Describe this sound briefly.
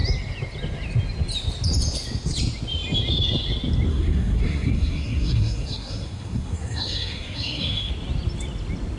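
Many small birds chirping and trilling over a deep rumble.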